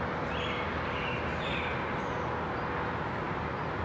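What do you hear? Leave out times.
Steady outdoor morning ambience: a continuous hum of distant road traffic.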